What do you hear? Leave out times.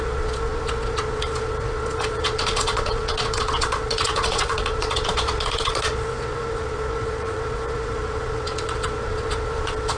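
Typing on a computer keyboard.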